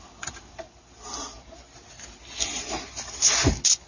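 Nitrile-gloved hands working a rubber piston seal into the groove of a brake caliper's piston bore: faint rubbing and small clicks, then a louder handling noise and a sharp click near the end.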